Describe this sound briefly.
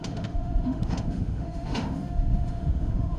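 Diesel engines of a JCB 3DX backhoe loader and nearby tractors running steadily, with several sharp knocks and thuds as the bucket works and soil drops into a tractor trolley.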